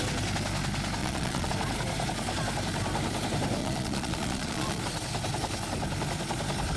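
Westland Whirlwind helicopter lifting off into a low hover, its turbine and main rotor at high power. It makes a fast, steady blade chop with a thin high whine over it.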